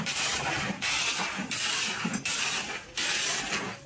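Steel shovel scooping crushed stone gravel and tipping it into a bucket: a repeated gritty scrape and rattle of stones, about six scoops, each starting sharply and fading, at under a second apart.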